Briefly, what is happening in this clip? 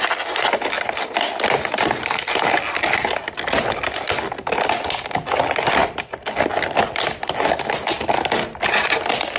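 Clear plastic blister packaging crinkling and crackling as hands pull at it and work the toy pizza set's pieces free: a dense run of crisp clicks and rustles.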